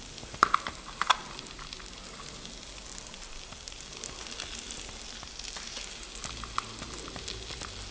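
Smashed potatoes sizzling on the hot steel flat-top of a Blackstone griddle, with many small crackles and pops as shredded cheddar is sprinkled over them. A couple of sharper ticks stand out about a second in.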